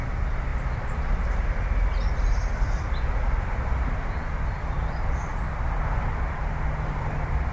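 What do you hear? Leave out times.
Steady outdoor rumble and hiss, strongest in the low end.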